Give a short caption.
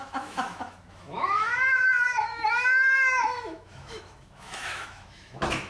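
A domestic cat's defensive growl: drawn-out, wavering yowls.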